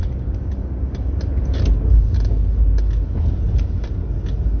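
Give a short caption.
Car engine and road noise heard from inside the cabin while driving: a steady low rumble with scattered light knocks and clicks.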